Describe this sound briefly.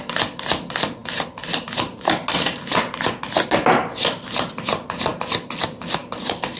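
A tarot deck being shuffled by hand.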